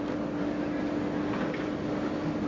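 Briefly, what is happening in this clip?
JCB 3DX backhoe loader's diesel engine running steadily under digging load, with a steady tone running through it and a few faint knocks.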